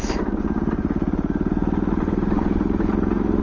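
Bajaj Pulsar NS200's single-cylinder engine running steadily at low speed while the motorcycle is ridden, with a brief hiss just after the start.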